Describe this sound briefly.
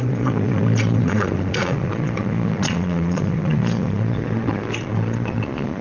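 Close-miked wet chewing and mouth clicks as a mouthful of rice is eaten, over a low hum.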